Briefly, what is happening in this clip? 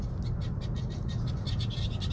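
Outdoor ambience.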